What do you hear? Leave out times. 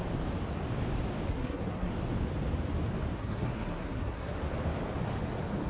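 Ocean surf breaking and washing over the rocks, with wind buffeting the microphone.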